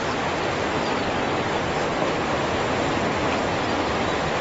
On the coast, Aircraft flying through, Sound of the waves
Zoom H2n MS+XY + H6 XY
New Taipei City, Tamsui District, 15 April 2016, 09:11